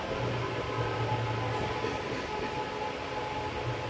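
Steady hiss with a low, even hum underneath: background room noise, with no voice.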